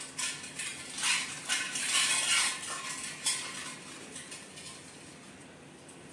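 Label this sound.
metal clatter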